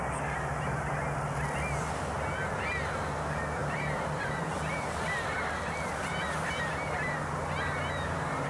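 A flock of geese honking, many short calls one after another, over a steady low hum.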